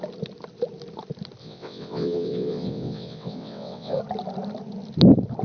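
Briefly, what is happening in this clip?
Muffled underwater rumbling and sloshing of water against an iPhone's sealed Lifeproof case held beneath the surface, coming in irregular surges.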